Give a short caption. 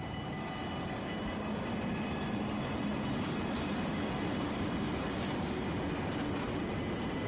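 Level-crossing warning bell ringing steadily as an electric freight locomotive approaches.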